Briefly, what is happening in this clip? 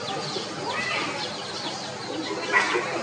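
Chicks peeping: a steady run of short, high, falling chirps.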